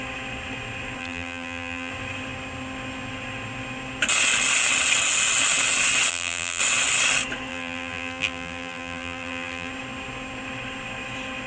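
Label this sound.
welder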